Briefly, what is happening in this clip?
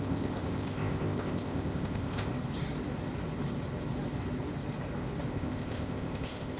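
Electrolux tumble dryer running with a load of laundry: a steady low rumble from the turning drum and motor, with a few faint clicks as the clothes tumble.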